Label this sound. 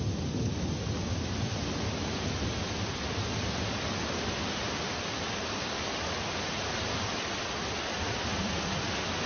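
thunderstorm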